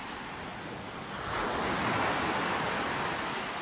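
Sea surf breaking on a pebble beach: a wave swells about a second in and washes up the shore, then eases back.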